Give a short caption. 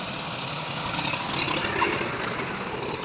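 Massey Ferguson tractor engine running steadily.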